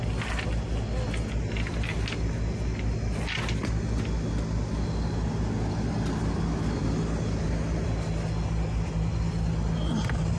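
An engine running steadily with a low, evenly pulsing hum, with brief rustles and a sharp knock about three and a half seconds in.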